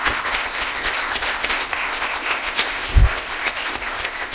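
Audience applause: many hands clapping in a dense patter, with a single low thump about three seconds in.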